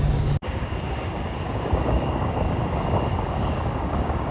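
A truck's idling engine hums in the cab for about half a second. Then the sound cuts to steady outdoor noise at a truck stop: a rush of wind on the microphone and traffic, with a faint high whine.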